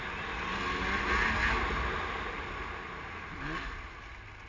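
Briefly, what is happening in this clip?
Snowmobile engine running hard along the trail, its pitch rising and falling with the throttle.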